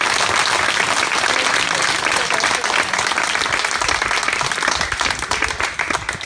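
Wedding guests applauding, a dense patter of many hands clapping that dies away near the end.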